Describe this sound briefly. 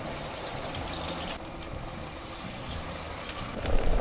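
Beer-battered cod pieces sizzling as they are dropped into hot oil in a deep-fry pot, a steady hiss of bubbling oil.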